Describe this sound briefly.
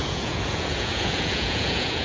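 Steady rushing noise of wind and surf on an open shoreline.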